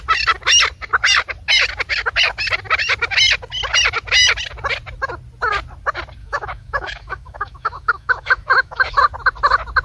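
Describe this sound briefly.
Chukar partridges calling in a fast run of repeated clucking notes.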